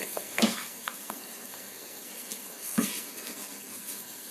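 A tabby cat rolling about on a floor, its body bumping down in two soft thuds, the louder about half a second in and another about three seconds in, with a few faint clicks between; the rolling is its reaction to valerian.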